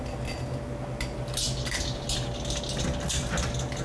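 Stainless steel tongs clinking against a metal bowl of ice water, with ice cubes knocking, as blanched greens are stirred in to chill. The clinks are sharp and irregular and start about a second in, over a steady kitchen hum.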